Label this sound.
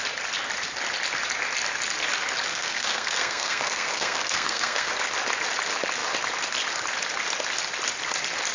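audience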